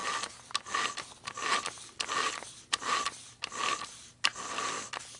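Rotary setting dial on a Mitsubishi D700 VFD's operator panel being turned by a fingertip: quiet, repeated scraping strokes, about one and a half a second, each with a light click.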